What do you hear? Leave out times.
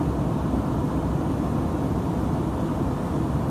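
Jet airliner cabin noise in flight: a steady, loud rumble of engines and airflow heard inside the cabin, with a faint steady hum.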